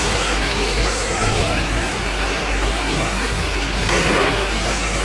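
A pack of 1:10 electric RC touring cars racing on a carpet track, their motors whining in high glides that rise and fall as they speed up and brake.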